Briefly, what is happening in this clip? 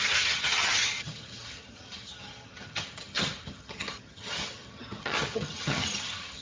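Cardboard and paper packaging being handled and opened: a paper box lid and cardboard boxes knocked and set down, with scattered knocks and clicks and rustling.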